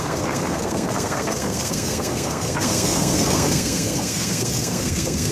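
Heavy tropical monsoon rain pouring down in a steady, loud rush, with wind buffeting the microphone. The hiss of the rain grows brighter about halfway through.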